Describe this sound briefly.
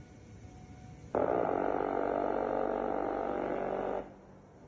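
US embassy counter-rocket air-defence gun (C-RAM, a 20 mm rotary cannon) firing at a drone.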